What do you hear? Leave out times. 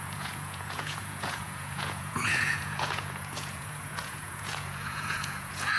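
Footsteps of a person walking at a steady pace, over a steady low hum.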